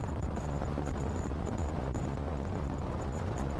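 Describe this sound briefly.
Steady, heavy wind rush buffeting a microphone tucked inside a rider's jacket while riding an electric motorcycle at high speed, near 67 mph. The sound is a low, muffled rumble of air with no motor sound.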